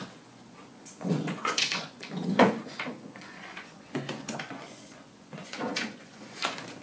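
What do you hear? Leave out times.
Nine-week-old Labrador puppy playing with a toy, making short vocal sounds in separate bursts.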